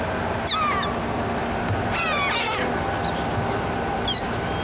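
Birds calling in short, squeaky notes that drop in pitch: a single loud call about a second in, a run of several calls around two seconds in, and a few higher chirps near the end.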